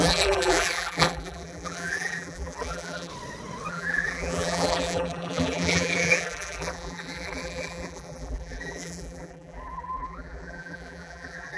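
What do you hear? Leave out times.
Traxxas X-Maxx 8S electric RC monster truck driving on gravel and dirt in several loud passes, its brushless motor whining up and down in pitch as it speeds up and slows, with a noisy rush of tyres on gravel.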